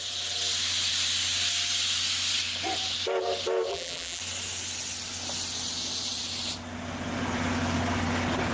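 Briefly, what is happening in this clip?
Class D51 steam locomotive arriving slowly, steam hissing loudly, its whistle sounding several short blasts.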